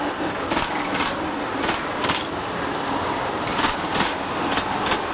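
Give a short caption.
Narrow-gauge railway carriages rolling past close by: a steady rattle and rumble of wheels on the track, with irregular sharp clicks.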